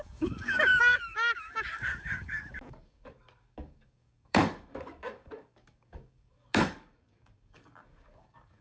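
A high-pitched, wavering squeal lasting about two and a half seconds, followed by two sharp bangs of balloons bursting about two seconds apart.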